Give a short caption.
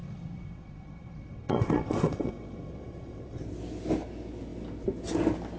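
Hard household objects clattering and clinking against a countertop as they are handled and set down.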